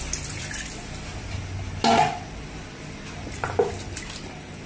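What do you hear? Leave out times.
Stock being poured into a wok of diced pork and vegetables, a faint liquid trickle.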